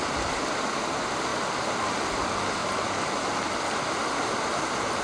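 Steady rush of water pouring out of an outflow and churning into the river.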